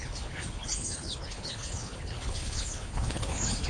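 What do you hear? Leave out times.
Small birds, house sparrows and European starlings, chirping in many short high calls, thickest in the first part and sparser later, over a steady low rumble.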